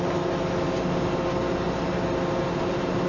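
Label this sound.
eggshell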